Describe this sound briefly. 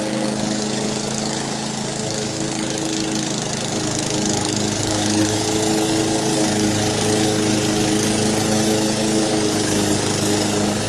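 Honda HR194 push mower's engine running steadily while it cuts grass, now staying running after a carburetor blockage was cleared.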